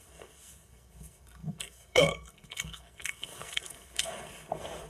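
A man burps once, loud and short, about two seconds in, with small mouth clicks around it.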